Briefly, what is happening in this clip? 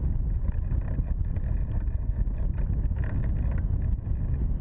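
Airflow buffeting a glider-mounted action camera's microphone in hang glider flight: a loud, steady rumble of wind noise with no breaks.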